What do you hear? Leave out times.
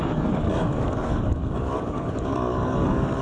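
Yamaha DT80's 80cc two-stroke single-cylinder engine being ridden, its pitch rising and falling several times as the throttle is opened and closed. By the owner's account, the carburettor needs rejetting for the cold.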